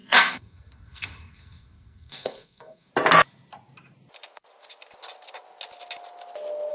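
Wooden knocks as blocks of wood are set down on a workbench, the loudest about three seconds in, then light ticks and scrapes of a metal combination square and pencil marking the wood. A steady tone swells in near the end.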